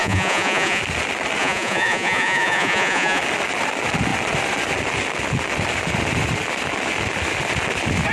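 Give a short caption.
Steady typhoon rain and wind: an even hiss with scattered taps of drops.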